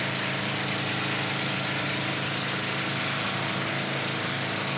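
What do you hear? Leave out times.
Motorized outrigger boat (bangka) under way, its engine running loudly and steadily with no change in speed, over a constant hiss.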